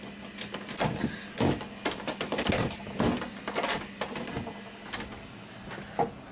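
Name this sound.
door knocks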